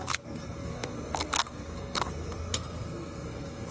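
Paper pull-tab lottery tickets being torn open by hand: about eight short, sharp paper snaps at irregular intervals as the perforated tabs are ripped back, over a low steady hum.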